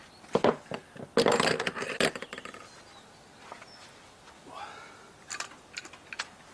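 Metal seat box legs with ball-socket feet clinking and clattering as they are handled and set down on a table: a sharp knock just under a second in, a burst of clatter around one and a half to two seconds, then a few lighter clicks later.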